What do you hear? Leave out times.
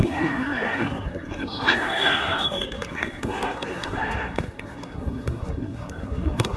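Players shouting short calls and encouragement back and forth during a jokgu rally, with scattered thuds of the ball being kicked and bouncing.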